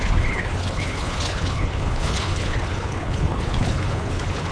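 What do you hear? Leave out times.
Wind rumbling on the microphone over a steady low harbour rumble.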